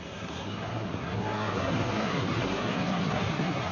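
Diesel intercity coach driving past close by, its low engine rumble growing louder over the first two seconds and then holding, over road traffic noise.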